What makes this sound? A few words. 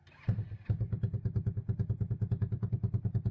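motorcycle engine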